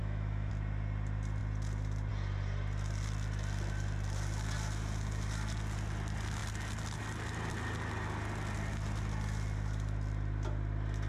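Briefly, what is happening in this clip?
Bobcat E35 mini excavator's engine running steadily while its hydraulic Baumalight brush mower head shreds brush and woody growth.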